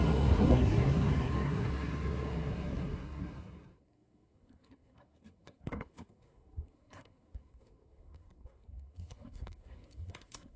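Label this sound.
outboard motor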